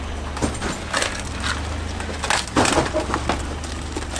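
A low steady engine rumble, like a vehicle idling, under scattered crunches and knocks, the loudest cluster about two and a half seconds in.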